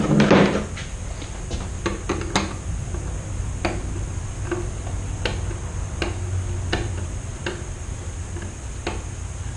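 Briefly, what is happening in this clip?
Scattered clicks and small knocks of hardware being handled at the head of a string trimmer while a plastic Edgit Pro edger disc is fitted.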